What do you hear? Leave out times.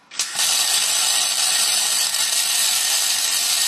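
Semi-automatic (MIG) welder arc burning with 1 mm copper-coated SV08G2S wire.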